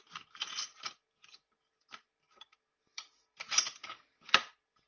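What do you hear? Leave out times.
Irregular clicks, taps and short scrapes of things being handled and moved on a kitchen counter.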